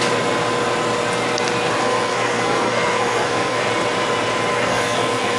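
1988 Harco electric screen-printing dryer running: a steady whir of air from its fan motors, with a steady mid-pitched tone.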